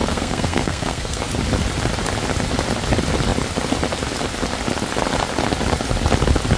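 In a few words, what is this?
rain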